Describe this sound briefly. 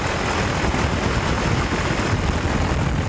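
Steady engine drone and rushing air of an aircraft, heard from on board, heaviest in the low end.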